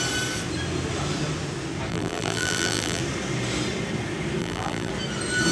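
Pec deck chest-fly machine squeaking briefly as the arms swing through repetitions, about every two to three seconds, over a steady low rumble of gym noise.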